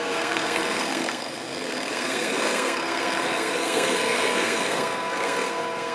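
A 1/16-scale model excavator's 3D-printed hydraulic pump running with a steady whine, a rougher, noisier sound swelling from about one and a half to four and a half seconds in as the boom and bucket move.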